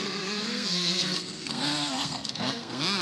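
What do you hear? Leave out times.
Motocross dirt bikes racing past, their engines revving up and down through the gears.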